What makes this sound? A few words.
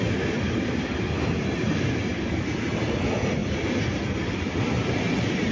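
freight train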